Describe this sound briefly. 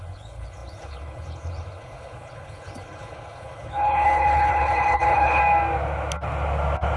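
Kyoto Tango Railway 'Tango no Umi' diesel limited express (KTR8000 series) approaching.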